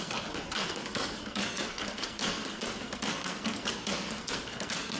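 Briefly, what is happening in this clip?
Live found-object percussion.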